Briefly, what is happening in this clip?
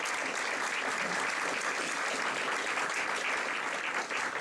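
Audience applauding.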